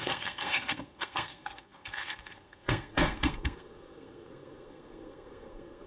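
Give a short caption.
Plastic bag crinkling and rustling as chicken thighs in yogurt marinade are kneaded through it by hand.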